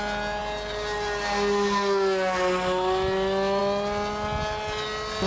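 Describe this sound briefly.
Small model aircraft engine of a control-line scale F4B biplane running at steady full power as the model flies its circles.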